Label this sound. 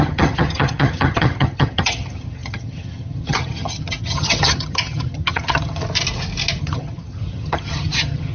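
knife chopping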